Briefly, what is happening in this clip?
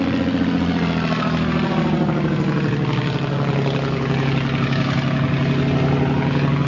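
Fokker D.VII biplane's piston engine and propeller droning in flight.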